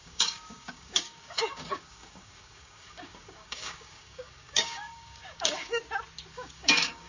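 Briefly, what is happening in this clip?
Metal spatula scraping and clanking against a metal wok during stir-frying of water spinach and beef, irregular strikes, some ringing briefly, over a steady sizzle.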